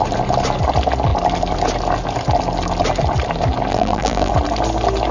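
Thickened soy-oyster sauce bubbling and popping steadily as it simmers around a braised pork hock in the pot.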